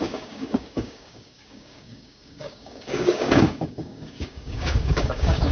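Handling noises: scattered small knocks and clicks, a louder rustle a little after three seconds, and a denser stretch of low rumbling and clicking near the end.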